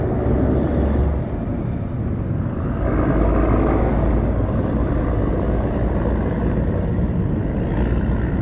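Distant EMD SW9 switcher locomotive's 12-cylinder 567B diesel engine running, a steady low drone that swells louder about three seconds in.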